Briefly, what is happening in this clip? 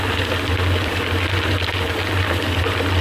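Bicycle rolling along a gravel and dirt forest road: steady tyre rumble on the surface with frequent small ticks and rattles.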